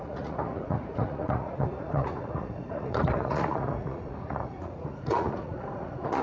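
Foosball in play on a Tornado table: irregular sharp knocks and clacks of the hard ball being struck by the plastic men and rods, several to a second at times, with louder shots about three, five and six seconds in.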